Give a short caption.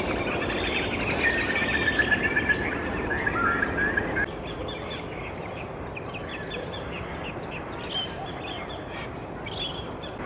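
Wild birds chirping and calling over a steady outdoor background hiss, with a few short held whistles among the chirps.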